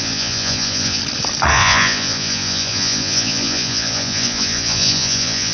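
A brief splash of water about one and a half seconds in, over a faint steady hiss.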